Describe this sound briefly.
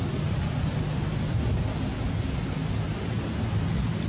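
Wind buffeting the camera microphone: a steady rumbling noise, heaviest in the low end.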